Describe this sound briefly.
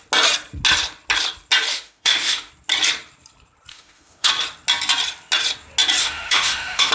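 A spatula stirring octopus and squid sambal in a pan.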